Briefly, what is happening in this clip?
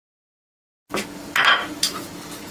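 A kitchen knife and pickled gherkins handled on a wooden cutting board: a few light clicks and knocks.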